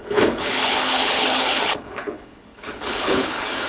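Cordless screw gun driving screws into a carbon fiber front splitter, the motor running with a rasping grind as each screw bites. It runs twice, with a break of about a second in the middle.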